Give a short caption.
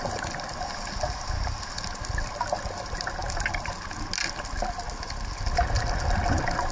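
Underwater reef ambience.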